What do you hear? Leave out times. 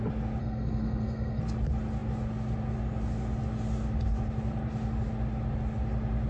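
A tablet's magnetic folio case being handled.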